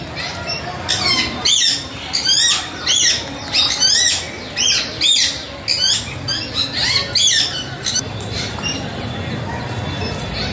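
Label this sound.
parakeet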